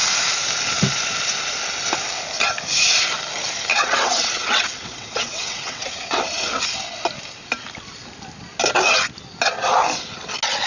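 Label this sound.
stirring pot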